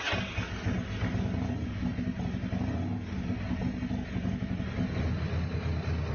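Harley-Davidson FXD Dyna's V-twin engine starting: a brief loud burst right at the start, then the engine settles into a steady, low-pitched idle about half a second in.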